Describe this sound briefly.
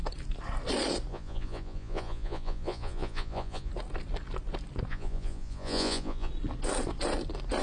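Person slurping spicy glass noodles.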